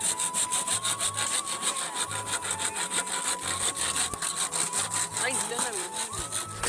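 Hand saw cutting through a green bamboo pole in quick, even back-and-forth strokes, several a second, a little louder near the end.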